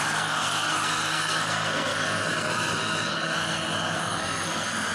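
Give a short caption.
RC scale-model Eurocopter EC120 Colibri turbine helicopter in flight: a steady high turbine whine over the rotor noise.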